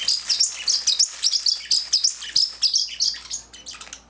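Pacific parrotlet chirping rapidly, a fast run of short high chirps that thins out and stops about three and a half seconds in.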